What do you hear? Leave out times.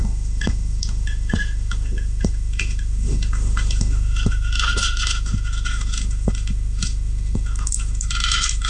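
Water pouring over an ebony knife handle and dripping into a stainless steel sink.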